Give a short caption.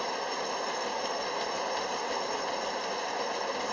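Sawmill machinery running steadily: a continuous loud mechanical din with a few steady high whining tones over it.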